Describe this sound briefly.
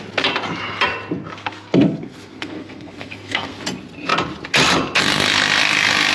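Clicks and clanks of the socket and bolt being handled.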